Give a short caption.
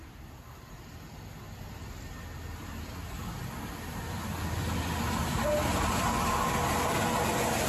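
Multiple-unit passenger train passing at speed without stopping.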